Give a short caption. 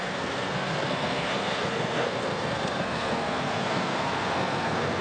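Busy city road traffic: buses and cars running and passing in a steady wash of noise.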